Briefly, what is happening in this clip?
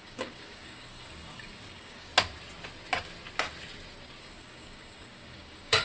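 A cooking spoon clinking and scraping against a stone-coated nonstick pan while stirring a simmering vegetable stew: a few single clinks.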